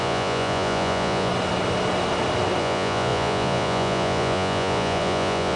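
Steady flight-deck noise of a Boeing 747-400 in its initial climb after takeoff: a constant rush of airflow and engine noise, with a thin high whine and a low hum running through it.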